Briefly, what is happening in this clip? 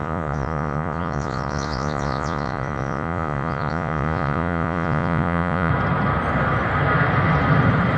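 Airbus A380's four jet engines running: a steady rumble with a high whine that grows steadily louder.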